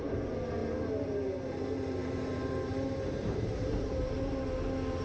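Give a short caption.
Cat 390F excavator's diesel engine and hydraulic pump working hard under load.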